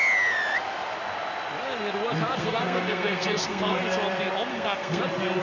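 Rugby referee's whistle: one shrill blast of about half a second, just after a try is scored, signalling the try. Stadium crowd noise and voices follow.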